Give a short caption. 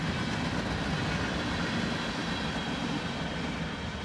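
A mixed freight train's cars (tank cars, hoppers and autoracks) rolling past on steel rails, a steady loud noise of wheels on the track.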